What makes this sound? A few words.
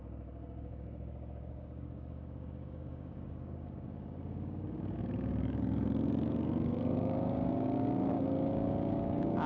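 motorcycle engine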